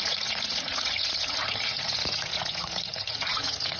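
Water running with a steady splashing hiss.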